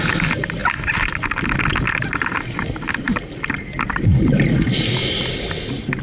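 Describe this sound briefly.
Underwater sound of scuba breathing picked up by a diver's camera.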